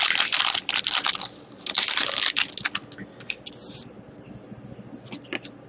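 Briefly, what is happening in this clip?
Scissors cutting open a foil trading-card pack and the wrapper crinkling loudly as the cards are pulled out.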